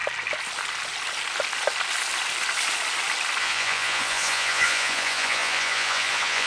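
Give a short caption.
Pieces of pork rib deep-frying in hot oil in a large wok.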